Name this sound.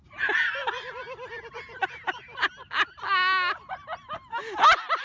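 golf club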